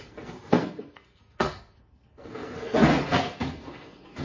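Kitchen cupboard being opened and rummaged through: several sharp knocks, then a stretch of plastic supplement tubs clattering against each other before one is set down on the counter.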